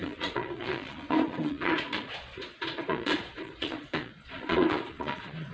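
Plastic lid being twisted and pressed shut on a clear plastic jug: an irregular run of clicks and knocks with short plastic squeaks.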